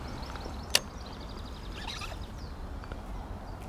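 Outdoor ambience: a steady low rumble, a single sharp click about a second in, then a brief run of faint high chirping ticks.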